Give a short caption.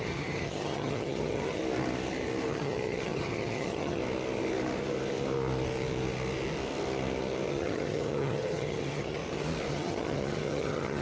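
Motorcycle engine running steadily at speed as it circles the wall of a well-of-death drum, its pitch wavering slightly.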